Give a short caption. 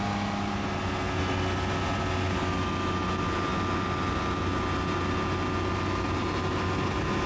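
Rotax engine and propeller of a Kitfox IV floatplane running steadily in flight, heard from inside the cockpit.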